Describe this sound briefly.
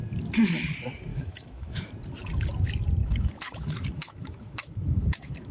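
Shallow seawater splashing and trickling as a person wades through it in slide sandals, with short sharp splashes at each step.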